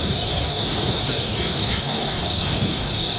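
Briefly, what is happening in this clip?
Light handling clicks of engine parts over a steady high hiss.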